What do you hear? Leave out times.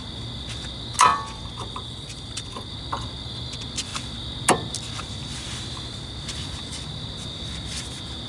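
Irregular sharp metallic clicks and knocks of a brake pad being worked and seated into a front brake caliper bracket and its abutment clips, about a dozen.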